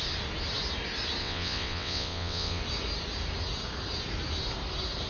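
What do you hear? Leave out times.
Insects chirping in a steady, rapidly pulsing high chorus over a low steady rumble.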